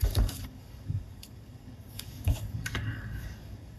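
Light, scattered clicks and taps, about seven in four seconds, from hands pulling and tearing a short strip off a roll of double-sided tear-and-tape adhesive.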